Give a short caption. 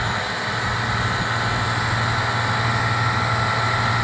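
Aerial ladder fire truck's engine running steadily, driving the ladder's hydraulics as the ladder raises and extends, with a steady high whine over the engine hum.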